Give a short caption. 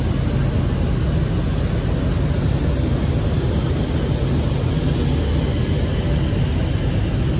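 FOREL 2200A6 vertical glass washing machine running: a loud, steady mechanical drone and rushing noise that holds level throughout.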